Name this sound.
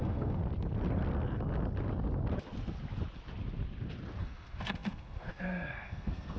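wind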